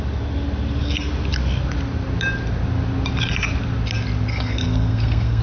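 Light, scattered clicks and small scrapes of small objects being handled, including a pen or pencil, over a low steady hum.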